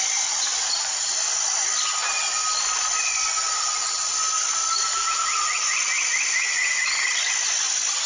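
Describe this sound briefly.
Outdoor ambience of birds calling over a steady, high insect drone: scattered short whistled calls.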